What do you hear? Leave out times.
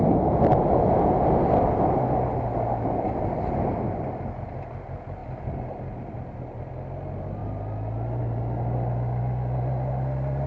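Motorcycle on the move: heavy wind rush on the microphone over the running engine.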